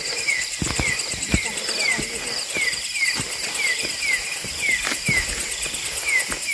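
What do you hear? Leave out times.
Night insects calling.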